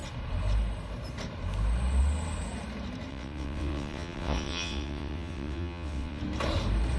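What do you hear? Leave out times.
Old Peterbilt garbage truck's diesel engine running and revving.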